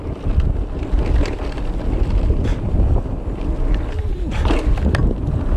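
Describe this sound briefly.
Wind rushing over the microphone with the rumble of a mountain bike's tyres on a rough downhill trail, broken by frequent knocks and clacks from the bike rattling over bumps.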